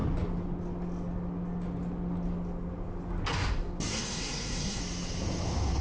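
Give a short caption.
Inside a 103 series electric train's motor car.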